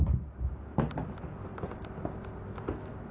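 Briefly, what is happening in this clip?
A cat shifting and rolling inside a thin plastic storage box: scattered light taps and scrapes, with a few dull thumps as its paws and body knock against the plastic walls and floor.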